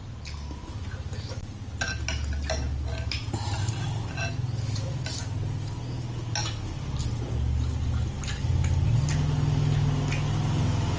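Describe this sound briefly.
A metal spoon clinking and scraping against a glass bowl of noodle soup during close-up eating.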